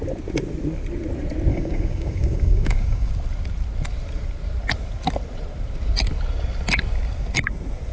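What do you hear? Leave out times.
Underwater sound picked up by a submerged camera: a low rumble of moving water with scattered sharp clicks.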